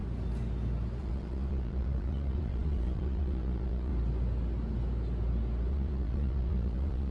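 Steady low rumble with a faint hiss, the background room noise of a shop interior.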